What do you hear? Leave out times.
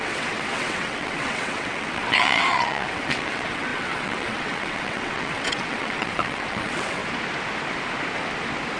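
Steady rushing of a river flowing past.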